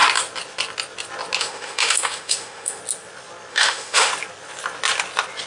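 Irregular light clicks and scrapes of a small screw and fingers handling the plastic underside of a laptop.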